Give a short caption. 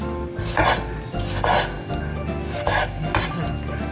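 Chef's knife slicing a tomato on a bamboo cutting board.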